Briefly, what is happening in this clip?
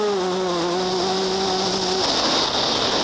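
Yamaha YZ125 two-stroke single-cylinder motocross engine, heard from on board, revving hard.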